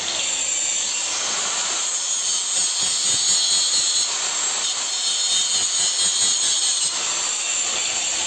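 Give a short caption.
Angle grinder grinding on a welded metal pipe joint: a loud, steady high hiss without a break.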